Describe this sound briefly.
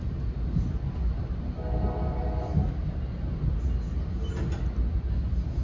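Steady low rumble of an NJ Transit commuter coach riding at speed, heard from inside.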